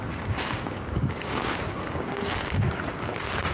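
Footsteps crunching and rustling through dry leaf litter on a forest floor, about two steps a second, as a person walks quickly.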